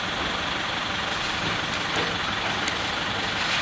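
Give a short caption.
Steady background noise, with a few scattered clicks and knocks as cable ties are worked through the slots of a 3D printer's white plastic frame panels and the frame is tilted.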